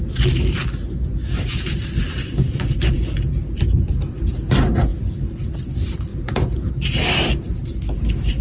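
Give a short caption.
Thin double-sided tape being pulled off its roll and pressed onto cardstock: scattered short ripping and rubbing noises.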